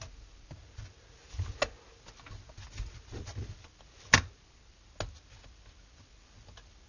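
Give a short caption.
Scattered sharp clicks and taps of plastic parts and small hand tools on an Acer Aspire V3-771G laptop being taken apart. The clicks come at irregular times.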